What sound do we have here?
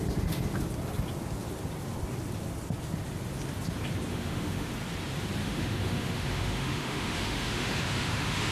rainy night and cars
Rainy night in Belgium with a car passing by. Minor parasite sounds
raining, rain, raindrops, car, night